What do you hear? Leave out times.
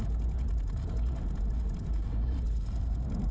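Steady low rumble of a car driving along a rough, narrow road, heard from inside the cabin.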